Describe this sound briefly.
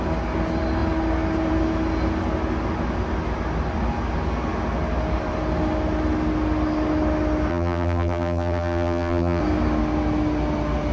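Running noise inside an E235-1000 series motor car with Mitsubishi full-SiC VVVF control at speed: a steady low rumble of wheels on rail under a steady traction-motor hum.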